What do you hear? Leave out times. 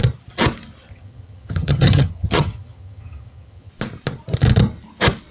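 Spiral reamer from a tyre plug kit being pushed and pulled through a puncture in a car tyre's tread, scraping against the rubber.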